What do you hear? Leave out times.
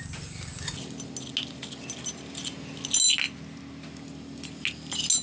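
Metal bicycle parts clinking on a tile floor as hands pick up and set down training-wheel brackets, a bolt and plastic wheels.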